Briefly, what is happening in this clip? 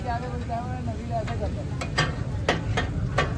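Steel ladle and spatula clacking and scraping on a large flat metal tawa griddle as fish katakat is stirred and chopped.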